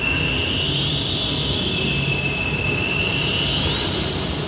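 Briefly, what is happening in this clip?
Abstract experimental noise collage played from a cassette: a dense, grainy rumble and hiss with a throbbing low texture.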